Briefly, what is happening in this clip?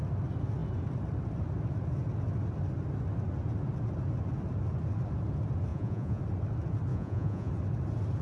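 Steady, loud low drone of a Boeing 777-300's cabin in flight: jet engine and airflow noise heard from an economy seat.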